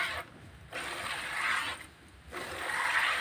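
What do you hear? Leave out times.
Hand milking a cow: streams of milk squirting from the teats into a plastic bucket of milk, a fast pulsing hiss with each squeeze.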